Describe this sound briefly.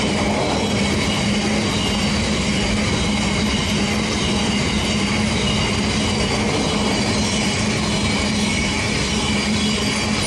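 A freight train passing.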